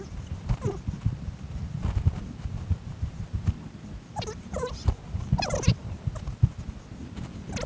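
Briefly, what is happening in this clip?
Footsteps and scrambling of a hiker carrying a heavy loaded backpack up bare granite ledges, with pack and gear rubbing and short hard breaths.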